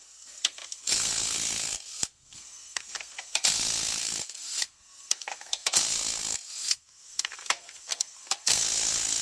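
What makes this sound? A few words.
impact wrench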